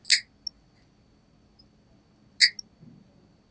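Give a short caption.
Toenail nippers cutting through a thick toenail damaged by psoriasis and fungus.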